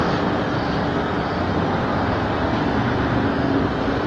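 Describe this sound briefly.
Steady background noise like distant traffic, with a few faint high-pitched tones and light clicks.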